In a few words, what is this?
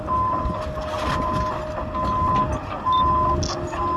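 excavator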